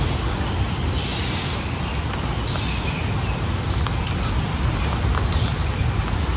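Footsteps on wet ground, with birds chirping several times over a steady low rumble.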